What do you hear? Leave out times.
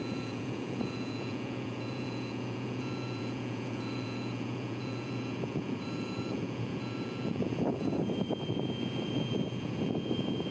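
A JLG 660SJ telescopic boom lift's engine running steadily while its motion alarm beeps in an even, repeating rhythm as the boom moves.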